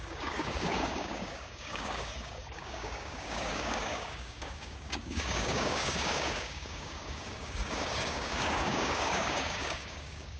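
Small waves washing up onto a sandy shingle beach, a rushing wash that swells and fades every two to three seconds, over a low rumble of wind on the microphone.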